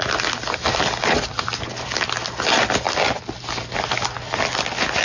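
Plastic poly mailer being handled and slit open with a knife against a paper envelope: a continuous run of irregular rustles and scrapes.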